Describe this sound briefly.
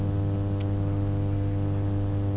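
A steady electrical hum with a string of even overtones runs throughout, the loudest sound.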